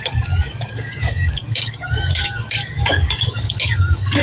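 Metal spoons clinking and tapping against ceramic bowls and plates while eating: many short, light clinks at irregular intervals over a steady low hum.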